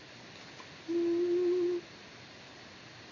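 A woman humming one steady, slightly wavering note for about a second, just over half a second in.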